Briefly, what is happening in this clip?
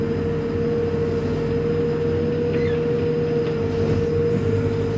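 Hidromek HMK 102S backhoe loader's diesel engine running steadily under load while the rear backhoe digs and dumps soil, heard from inside the cab, with a steady high-pitched whine over the engine.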